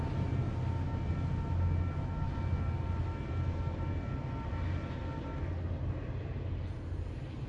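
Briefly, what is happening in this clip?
Caltrain diesel locomotive and bilevel train running through the station.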